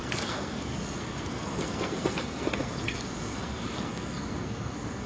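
Pine kindling burning under charcoal briquettes in a metal fire starter, with a few sharp crackles over a steady rushing rumble.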